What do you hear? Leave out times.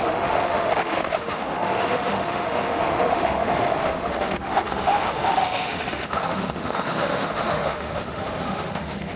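Plastic toy police car pushed by hand along a rough concrete wall top, its plastic wheels rolling and grinding with a steady whirring rattle and a few clicks.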